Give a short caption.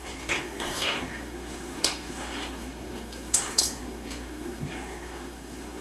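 White metal baby safety gate clinking and rattling in irregular sharp knocks as a toddler grips and pulls on its bars.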